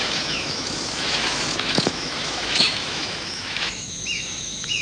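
Subtropical forest ambience. For the first few seconds a rough hiss with a sharp click about two seconds in, then a steady high insect trill with short falling chirps repeated several times.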